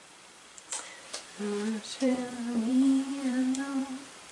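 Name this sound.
humming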